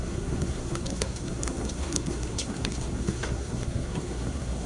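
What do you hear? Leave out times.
Wood fire crackling in a fireplace.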